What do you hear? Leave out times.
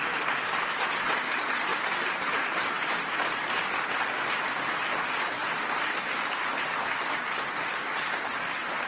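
Audience applauding.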